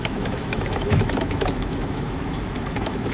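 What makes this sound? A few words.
computer keyboard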